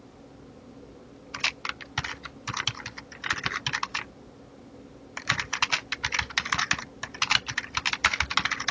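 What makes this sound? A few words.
keyboard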